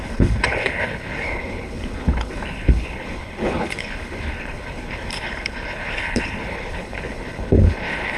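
Scattered dull knocks and bumps of someone moving about and handling gear on a small fishing boat's deck, the loudest about seven seconds in.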